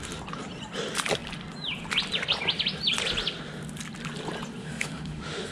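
Wild birds calling: a quick run of short, sliding high chirps about two seconds in, with other scattered calls around it.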